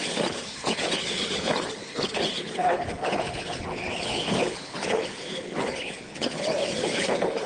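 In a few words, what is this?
RC truck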